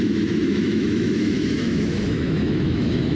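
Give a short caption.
A pack of motocross dirt bikes racing together just after a race start, many engines running hard at once in a loud, steady blend.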